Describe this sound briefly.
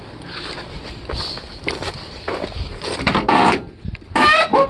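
Hands rummaging in a junked car's cabin: scattered clicks, crackles and scrapes of brittle debris and interior parts being handled.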